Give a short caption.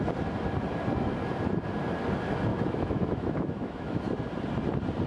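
Hokuriku Shinkansen train pulling out of the station and accelerating away along the platform, a steady rumble and rush of air as the cars run past.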